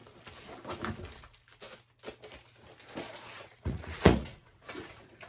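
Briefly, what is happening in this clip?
Handling noises from a rolled diamond painting canvas in its plastic sleeve, with crinkling plastic and a few soft knocks.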